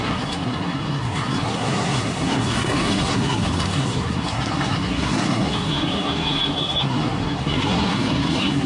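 Steady outdoor rumble, mostly low, with no clear single source, and a faint high chirping twice in the second half.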